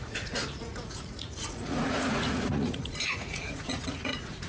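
Spoons and cutlery clinking and scraping against ceramic bowls and plates during a meal, in scattered short clicks. About two seconds in there is a short hissy stretch, with a single low thump in the middle of it.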